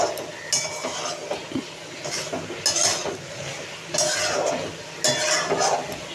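A metal spatula stirring a thick potato and kohlrabi curry in a metal pot, scraping and knocking against the pot several times, about once a second, over a steady sizzle from the hot pan.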